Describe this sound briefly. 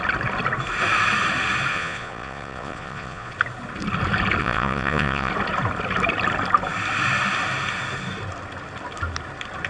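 Scuba diver breathing through a regulator underwater: a short sharp hiss of each inhalation.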